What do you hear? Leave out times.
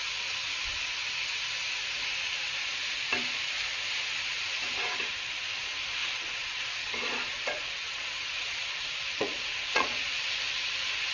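Napa cabbage, tomato and aromatics sizzling steadily in a nonstick pan cooked without oil, the hiss coming from the juices the wilting vegetables give off. A spatula stirs them.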